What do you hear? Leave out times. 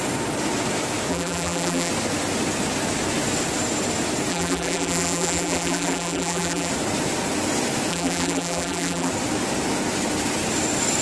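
Cotton processing machine running steadily: its rotating drum and electric motor give a loud, even mechanical drone with a low hum.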